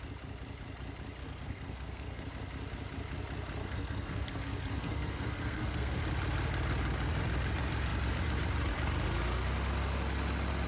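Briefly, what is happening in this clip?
Continental IO-520-BB fuel-injected flat-six aircraft engine, newly fitted to a Ryan Navion and uncowled, running on its first ground run with a steady low drone.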